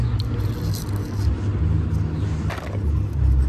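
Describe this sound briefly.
Hard plastic toy food and kitchen pieces clicking and clattering as they are picked up, handled and knocked together, with a low rumble underneath.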